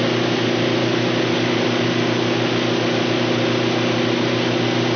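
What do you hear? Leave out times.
Alusafe 580 rescue boat's engine running at a steady speed under way, its even drone over a constant rush of water and wind.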